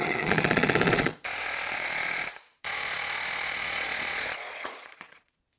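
Milwaukee M12 Hackzall cordless reciprocating saw cutting through a metal tube, in three runs with short pauses between, the last one fading out about five seconds in as the cut is finished.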